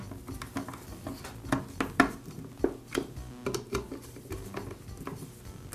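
Screwdriver tightening the ignition coil's mounting screws on a chainsaw engine, giving a run of irregular light clicks and ticks.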